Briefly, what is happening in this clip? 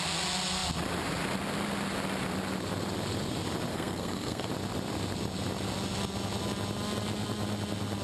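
Electric motors and propellers of an XP2 quadcopter running steadily, heard close up from the camera mounted on the craft, their several pitches wavering slightly as the throttle changes.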